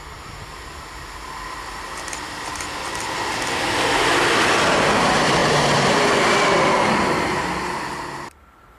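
Electric tram-train approaching and passing close by on the rails, its running noise swelling to a loud, steady pass-by. The sound cuts off abruptly about a second before the end.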